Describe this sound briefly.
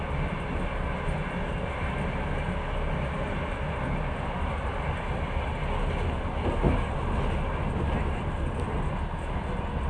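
Passenger train running along the rails, a steady rumble of the carriage and wheels heard from inside the car.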